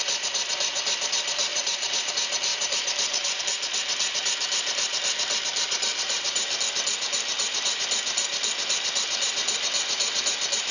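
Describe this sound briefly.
Van Norman boring bar running steadily, its cutter making the first boring pass through a Yamaha 701 cylinder sleeve, taking it out towards 84 mm.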